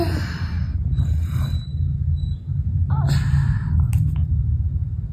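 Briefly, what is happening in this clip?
Three short, breathy exhales or sighs close to the microphone over a steady low hum.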